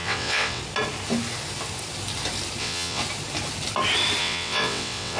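A cooking utensil knocking and scraping against a kadai about six times as spiced mashed potato is stirred over the heat, with a faint frying sizzle under it.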